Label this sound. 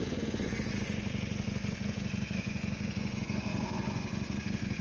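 motorcycle engine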